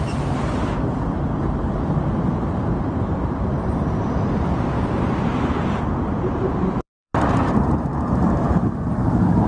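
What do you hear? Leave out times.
City street traffic.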